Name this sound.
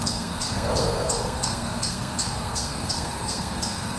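insect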